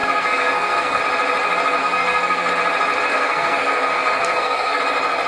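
Sieg bench metal lathe running steadily, its motor and gear train giving a constant whine, while a bit in the tailstock drill chuck cuts into a spinning brass bearing block.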